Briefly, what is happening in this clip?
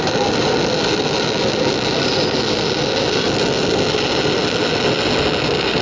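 Self-shielded flux-core (gasless) MIG welding arc sizzling steadily on galvanized steel handrail tubing, run uphill at 17 volts with the wire speed at 250.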